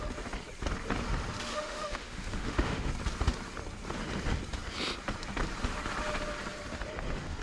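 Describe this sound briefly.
Mountain bike ridden fast down a wet, rough trail: tyres churning through mud and over roots, with the bike rattling on the bumps. Short squeals, likely from the disc brakes, come a few times.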